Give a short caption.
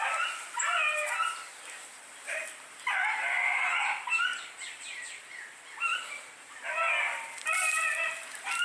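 Rabbit hounds baying on a rabbit's trail.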